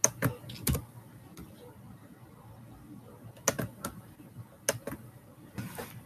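A few scattered clicks of computer keys pressed near the microphone, in small groups of two or three, with a short brushing rustle near the end.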